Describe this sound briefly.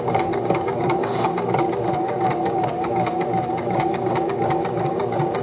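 Electric domestic sewing machine running steadily at an even speed, stitching a seam in grey knit fabric, its needle making rapid, regular strokes.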